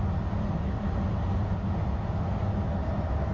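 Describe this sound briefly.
2010 Kinki Sharyo light rail car running along the track, heard from on board: a steady low rumble of wheels and running gear.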